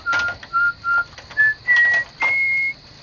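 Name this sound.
whistling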